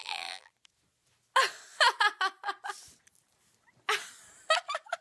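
A young woman laughing hard into the phone, in three bursts of rapid giggling with short pauses between.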